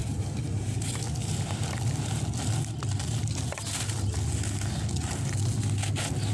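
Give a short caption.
Hands crushing and crumbling a dry red sand-cement block: gritty crackling, with sharp snaps as pieces break off and powder pours down. A steady low rumble runs underneath.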